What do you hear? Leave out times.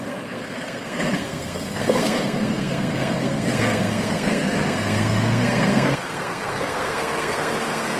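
Land Rover Defender ploughing through deep muddy water, with a steady rush and splash of water against the body and the engine revving up a couple of times.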